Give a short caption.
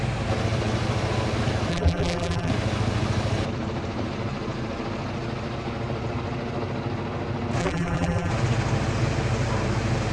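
Chainsaw cutting through the trunk of a large Nordmann fir.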